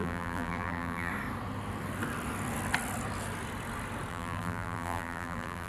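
Steady outdoor background noise with a faint low rumble and a few faint chirps, broken by a sharp click about two and a half seconds in.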